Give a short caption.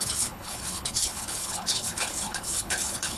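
A fork whisking thick herb crème fraîche in a stainless-steel bowl, scraping and clicking against the metal in quick, irregular strokes.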